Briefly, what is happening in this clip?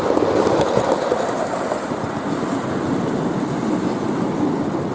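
Gauge 1 model train rolling past close by on its garden track, the wheels of its goods wagons running on the rails in a steady rolling noise.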